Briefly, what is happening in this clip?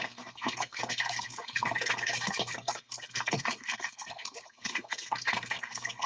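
Two small tabletop fountains splashing: water jets falling back into plastic tubs of water in a continuous, irregular patter. A low steady hum sits beneath.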